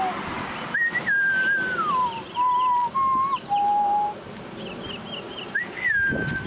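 A person whistling a tune: clear single notes stepping between held pitches, twice jumping to a high note that slides back down.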